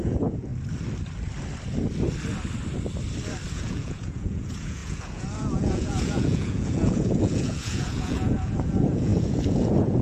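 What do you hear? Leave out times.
Wind buffeting the microphone in a steady low rumble, over small waves lapping at the shore.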